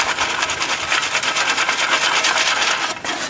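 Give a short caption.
Trapper's dirt sifter being shaken to cover a bedded foothold trap.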